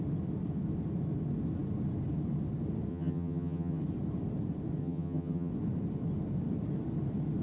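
Steady low cabin noise of a Boeing 737-800 in the climb after takeoff: its CFM56-7B turbofan engines at climb power and the airflow over the fuselage, heard from a window seat over the wing.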